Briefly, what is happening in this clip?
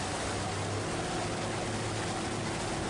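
A 90-horsepower outboard motor pushing a small open boat at speed, under a rush of wind and wake water.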